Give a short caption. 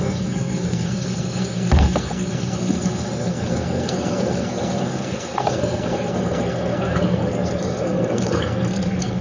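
Water pouring from a plastic watering can's sprinkler rose into the steel tub of a top-load washing machine, splashing steadily, with a low steady hum underneath. A few knocks come through it.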